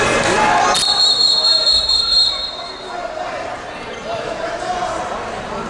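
Referee's whistle blown once about half a second in: a sharp start, then a high steady tone that lasts about two seconds, stopping the wrestling. Crowd shouting and chatter come before it.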